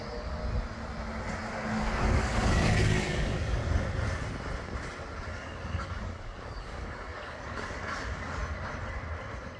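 Street traffic beside tram tracks: a double-decker bus goes by close, loudest about two and a half seconds in, while a Bombardier Flexity 2 tram runs away along the street track. The rumble eases off toward the end.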